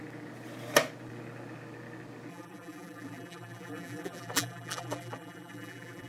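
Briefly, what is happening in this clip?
Light clicks and taps of a plastic action figure being handled and repositioned by hand.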